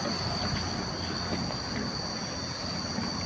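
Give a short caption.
Insects shrilling in the surrounding vegetation: a steady high-pitched drone that doesn't let up, with scattered faint clicks and small chirps.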